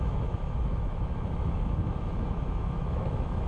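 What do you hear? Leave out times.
Small 97cc motorcycle engine running at a steady, even speed while being ridden, over a dense low rumble.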